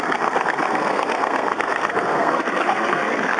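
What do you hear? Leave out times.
Skateboard wheels rolling steadily over pavement.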